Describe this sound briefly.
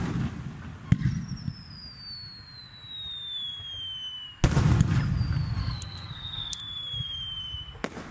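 Fireworks display: aerial shells bursting one after another at irregular intervals, each a sharp bang with a rumbling echo.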